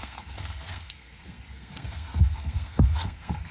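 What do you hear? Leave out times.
Irregular thumps and rustling as an inflated sleeping pad is handled and pushed down into a car's trunk.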